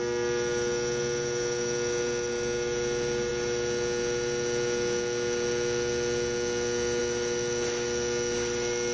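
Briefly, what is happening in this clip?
Induction bearing heater humming loudly and steadily with an electrical mains hum while it heats a bearing on its yoke.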